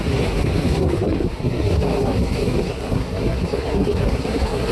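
Wind buffeting the microphone in a steady low rumble, with sea surf washing below and a brief knock about a second in.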